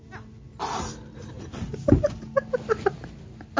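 A toddler making a string of short, whiny vocal sounds, about ten quick pips in the second half, with a soft thump just before them as she gets down onto the floor.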